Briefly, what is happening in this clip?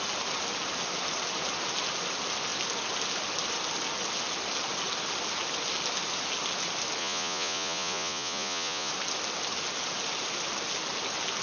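Steady rainfall: an even wash of many raindrops that holds at one level, with no thunderclaps.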